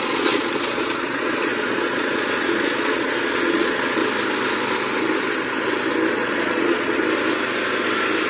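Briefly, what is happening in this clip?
Small engine of a T21 walk-behind brush cutter running steadily under load while its vertical rotating blades slash through weeds and undergrowth.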